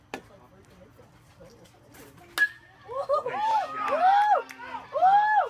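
A bat striking a pitched baseball with a sharp, ringing ping about two and a half seconds in, then spectators yelling loudly in long rising-and-falling shouts.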